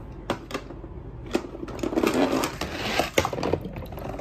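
Small hard objects clicking and clattering: a few separate clicks in the first second and a half, then a busy rattle lasting about two seconds.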